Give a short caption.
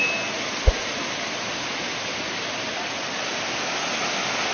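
Waterfall pouring over rock ledges.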